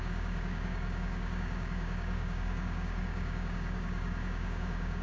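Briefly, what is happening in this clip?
A heavy engine running steadily at a constant speed.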